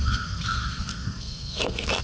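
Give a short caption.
Knife cutting up small bluegill on a plastic cutting board, with a few sharp knocks of the blade on the board.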